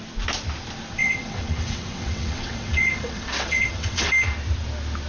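Microwave oven keypad beeping as its buttons are pressed to enter a time: one short high beep, then three more about two seconds later, spaced well under a second apart. A few soft clicks and a low steady rumble lie underneath.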